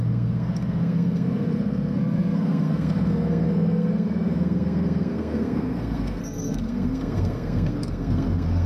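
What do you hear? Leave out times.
Mercedes camper van's engine and road noise heard from inside the cab while driving, a steady hum whose pitch steps a couple of times.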